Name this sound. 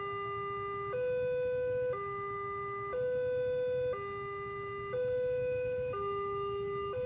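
level crossing alarm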